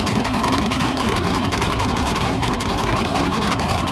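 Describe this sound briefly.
Formula 5000 racing cars' 5-litre V8 engines running at a loud, steady idle.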